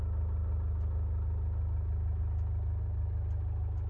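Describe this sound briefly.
Manitou MLT 626 telehandler's diesel engine starting.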